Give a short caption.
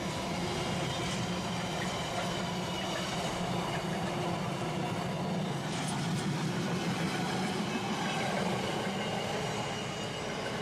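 A long freight train's wagons rolling past at speed, a steady loud rumble with the wheels clattering over the rail joints.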